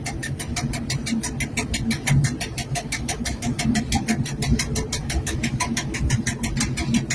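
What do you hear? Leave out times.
Diesel locomotive cab with the train moving slowly.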